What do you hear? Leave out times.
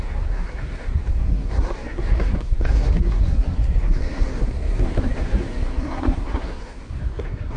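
Wind buffeting the action-camera microphone as a Yeti SB6c mountain bike rolls along a dirt singletrack, with the hiss of tyres on dirt and scattered ticks and rattles from the bike.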